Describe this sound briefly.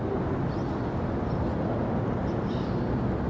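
Steady rumble of city traffic, with a few short, high bird chirps over it.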